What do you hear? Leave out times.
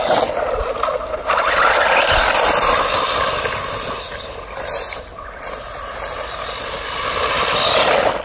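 3D-printed belt-drive RC buggy's electric motor and drivetrain whining in swells as it speeds up and slows on grass.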